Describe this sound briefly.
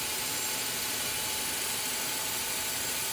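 Large band sawmill sawing a big log as the carriage feeds it through the blade: a loud, steady hiss with high, even tones that holds without a break.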